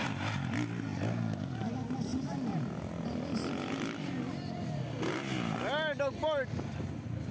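Motocross dirt bike engines revving up and down as the bikes race over the dirt track. A loudspeaker announcer's voice cuts in briefly about six seconds in.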